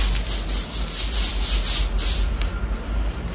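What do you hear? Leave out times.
Soft grass broom sweeping across a woven plastic floor mat.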